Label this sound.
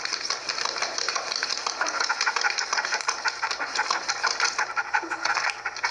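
dog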